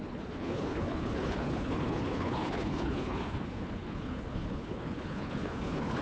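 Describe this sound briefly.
Ocean surf breaking on a sandy beach, with the wash of waves swelling up several times over a steady roar. Wind buffets the microphone with a low rumble.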